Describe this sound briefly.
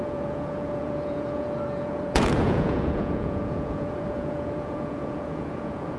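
Ceremonial saluting cannons firing a gun salute.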